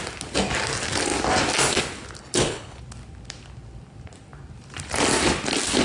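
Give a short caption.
Thick pink slime being kneaded and poked with fingers, with dense sticky crackling and clicking. The sound comes in three long spells.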